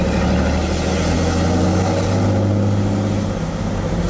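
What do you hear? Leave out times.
Straight-piped 6.7L Cummins inline-six turbo diesel of a 2010 Dodge Ram 3500, heard from inside the cab, running under load as the truck climbs a grade. Its 5-inch side-exit exhaust is loud.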